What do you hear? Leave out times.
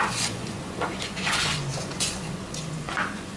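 Pages of a large book being turned and flipped by hand: paper rustling with several sharp flaps and taps.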